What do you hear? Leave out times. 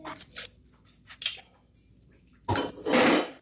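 Eating at a table: scattered clicks and crunches of food being picked apart by hand and chewed.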